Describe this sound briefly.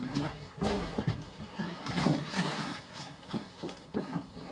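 Irregular rustling and bumping of handling: clothing being pulled out of a red punching bag and moved about on a steel table among plastic-wrapped packs.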